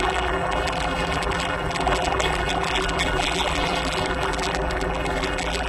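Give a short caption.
Electric motor and propeller of a Z84 flying wing droning in flight, the pitch sinking slightly.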